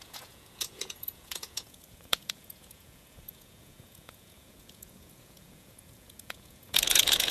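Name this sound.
sizzling food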